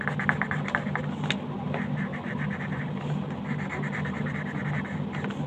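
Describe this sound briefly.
Colored pencil scratching on paper in quick back-and-forth shading strokes.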